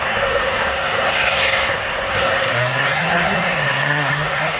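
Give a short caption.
Large sawmill band saw running.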